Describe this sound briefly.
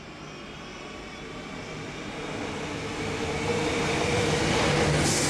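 Renfe Cercanías electric commuter train approaching and running past, growing steadily louder, with a steady hum.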